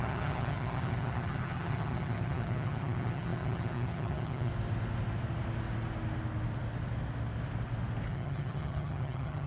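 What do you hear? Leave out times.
Farm tractor's diesel engine running steadily under load, pulling a Bergmann muck spreader whose rear beaters are throwing manure, with a steady whine from the machinery.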